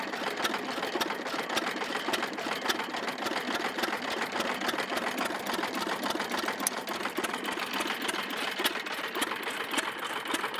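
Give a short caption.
Ruston & Hornsby AP 6 hp single-cylinder stationary engine running steadily, with a fast, even mechanical clatter.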